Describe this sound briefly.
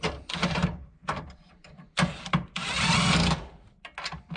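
Cordless impact driver running bolts on a Honda Insight's IMA battery/IPU box, in about a dozen short bursts of hammering with brief pauses between.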